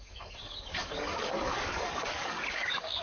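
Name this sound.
bird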